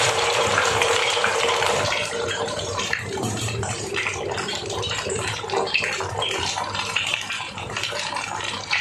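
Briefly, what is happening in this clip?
Malpua batter frying in hot desi ghee.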